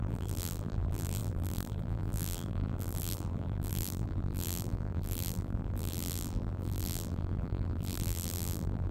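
Repeated soft hissing swishes, about one to two a second, over a steady low rumble, with a couple of faint high chirps about a half and two and a half seconds in.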